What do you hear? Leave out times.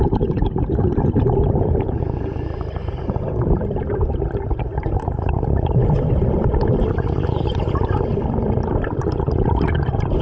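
Underwater sound of a diver breathing through his air supply.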